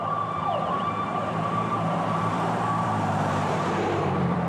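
Fire apparatus sirens sounding on an emergency response: a steady high tone with repeated falling sweeps, over a low steady drone.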